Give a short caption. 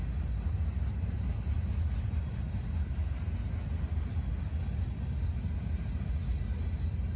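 Freight train cars rolling past on the rails: a steady low rumble that grows gradually louder.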